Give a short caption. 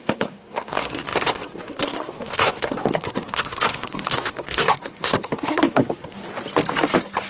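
Cardboard carton and packing being opened and pulled away from a mower on its pallet.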